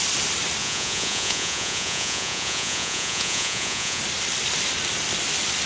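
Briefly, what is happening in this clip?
Sausages sizzling steadily in a frying pan over a wood campfire.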